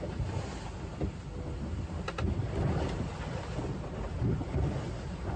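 Rough seas rushing and breaking along the hull of a small cruising sailboat beating hard upwind, with heavy wind buffeting the phone's microphone. The noise surges unevenly, with a few sharp hits.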